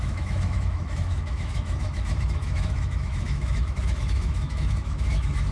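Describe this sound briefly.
Square-body Chevrolet Scottsdale pickup's engine idling steadily and loudly.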